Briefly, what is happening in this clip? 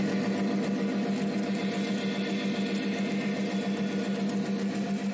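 Model passenger train with a streamlined diesel locomotive running past, giving a steady engine-like hum.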